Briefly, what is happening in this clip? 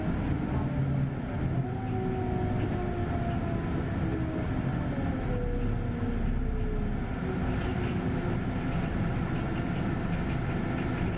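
Scania K280UB bus heard on board: its ZF Ecomat six-speed automatic gearbox whines over the steady rumble of the Scania five-cylinder diesel and the road.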